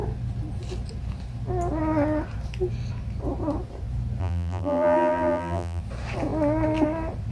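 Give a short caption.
Thirteen-day-old Vizsla puppies whimpering while asleep.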